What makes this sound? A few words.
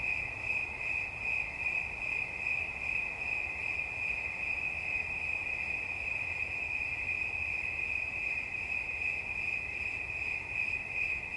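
cricket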